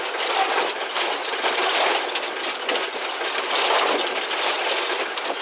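Rally car at full speed on a gravel stage, heard from inside the cabin: a loud, steady rush of engine and gravel road noise, with a few sharper knocks about one and a half and three and a half seconds in.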